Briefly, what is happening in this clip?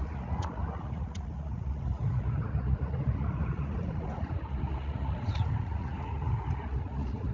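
Steady low rumble of motor vehicles and traffic, with scattered short clicks and knocks.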